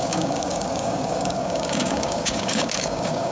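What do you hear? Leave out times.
Metal tongs clacking against a charcoal grill's grate and crinkling a foil-lined pan as chicken quarters are lifted off, a handful of sharp clicks scattered through. A steady drone runs underneath.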